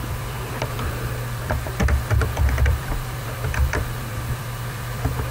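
Irregular keystrokes on a computer keyboard, typing a short name, with a few mouse clicks, over a steady low hum.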